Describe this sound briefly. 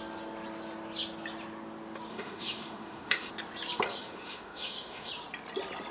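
Poppy sherbet being poured into a glass bottle.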